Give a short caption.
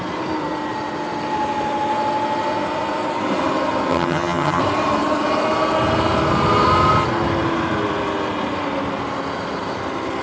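Sur-Ron X electric dirt bike's motor and primary belt drive whining while riding, the pitch slowly rising and falling with speed.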